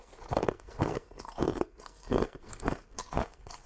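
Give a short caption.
Hard clear ice cubes bitten and chewed close to a clip-on lapel microphone: a dense, irregular run of sharp cracking crunches with short pauses between bites.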